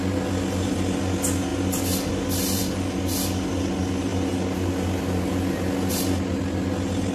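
A steady machine hum with several short hisses scattered through it.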